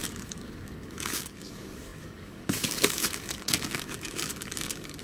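A clear plastic bag of engine gaskets crinkling and rustling as it is handled, in irregular bursts. There is a quieter stretch in the middle, and the crinkling picks up again a little under three seconds in.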